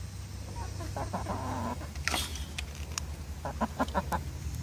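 Chickens clucking: a few soft calls early, then a quick run of four or five short clucks about four seconds in. A brief rustle comes a little after two seconds.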